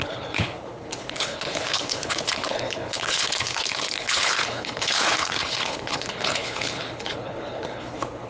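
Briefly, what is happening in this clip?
Foil trading-card pack being torn open and crinkled by hand.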